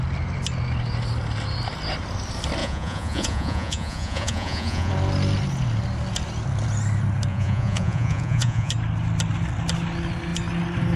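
Traxxas Slash VXL radio-controlled trucks running laps on a dirt track. A steady low rumble shifts in pitch, with scattered sharp clicks and knocks throughout.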